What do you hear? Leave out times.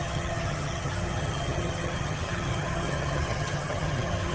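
Heavy diesel engine of earthmoving machinery running under load.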